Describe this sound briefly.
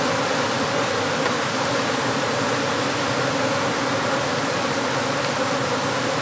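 A large colony of honeybees buzzing, a steady dense hum.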